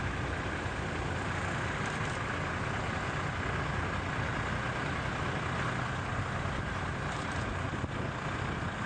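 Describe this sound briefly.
Diesel engines of a line of bonneted prime movers rolling slowly past, a steady, even rumble with no distinct events.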